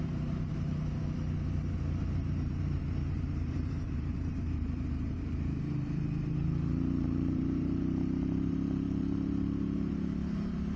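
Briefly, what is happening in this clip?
Honda Africa Twin CRF1000L's parallel-twin engine running steadily while riding along a dirt track.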